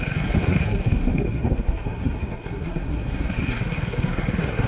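A small two-wheeler's engine running steadily while riding, with wind rumbling on the phone's microphone.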